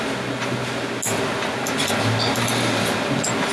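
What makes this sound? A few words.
computer mouse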